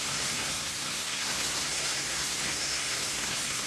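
Shower spray running steadily into a bathtub, a continuous hiss of water hitting the tub wall and the bath water.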